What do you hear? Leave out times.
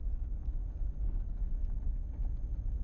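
Vehicle driving on an unpaved dirt track, heard from inside the cab: a steady low road and engine rumble with scattered short clicks and a thin high whine over it.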